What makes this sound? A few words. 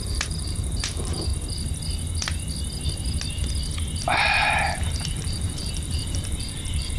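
cricket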